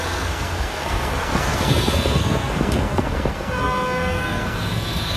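Cars driving past with a steady low engine and exhaust rumble; a car horn sounds for about a second around three and a half seconds in.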